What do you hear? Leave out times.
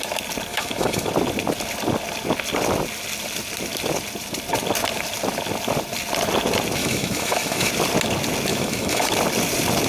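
Mountain bike rolling down a trail covered in leaf litter: tyres churning through the leaves, with frequent clicks and knocks from the bike rattling over hidden rocks, sticks and holes.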